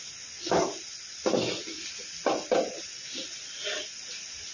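Chopped onions sizzling in a metal kadai, with a steady hiss, while a metal spoon stirs them, scraping and knocking against the pan; the sharpest knocks come in the first three seconds.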